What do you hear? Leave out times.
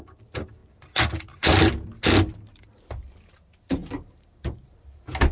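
A series of sharp knocks, clunks and rattles from hands working the refrigerator's door, lock hardware and tools.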